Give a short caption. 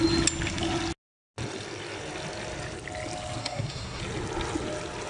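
Freshwater bream frying in plenty of hot oil in a pan over a wood fire: a steady sizzle with scattered crackles and spits.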